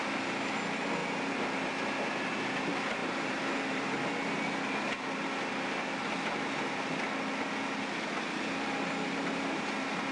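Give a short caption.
Badger B-2060-S shredder running steadily while it grinds asphalt: a constant machine drone with a steady hum and hiss.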